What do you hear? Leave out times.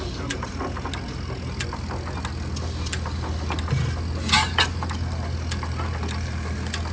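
Fairbanks-Morse 4 HP stationary engine running.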